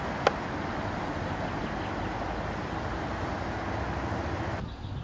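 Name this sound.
ambient noise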